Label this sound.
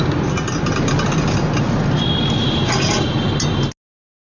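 metal clinking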